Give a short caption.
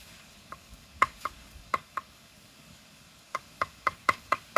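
Knife chopping food on a cutting board: sharp strokes in short uneven groups.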